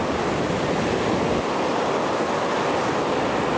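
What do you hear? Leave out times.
Sea surf breaking on a sandy beach.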